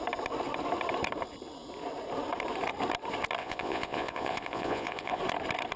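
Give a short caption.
Onboard sound of an Axial SCX10 Honcho 1/10-scale electric RC rock crawler driving over loose gravel and rocks: its motor and drivetrain running under a dense clatter of tyres on stones and rattling parts.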